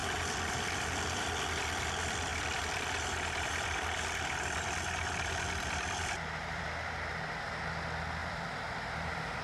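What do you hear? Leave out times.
Tractor engine running steadily at idle.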